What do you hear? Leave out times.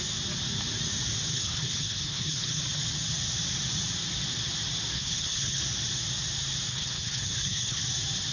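Steady outdoor ambience.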